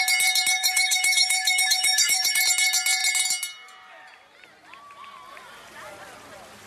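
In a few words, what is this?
cowbell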